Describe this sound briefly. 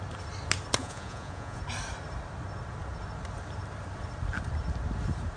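A few light clicks and knocks over faint outdoor background noise: a person climbing down a stepladder and handling a dropped phone and its loose battery and back cover on concrete.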